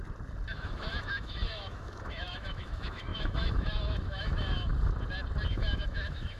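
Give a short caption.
Wind buffeting the microphone of a camera on a kayak's bow, with choppy water slapping and splashing against the hull.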